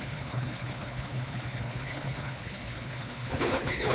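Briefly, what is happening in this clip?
Steady hum and hiss of beef, onion and cabbage cooking in an enamel pot over a gas burner, with three sharp knocks of a silicone ladle against the pot.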